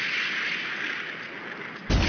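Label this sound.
explosion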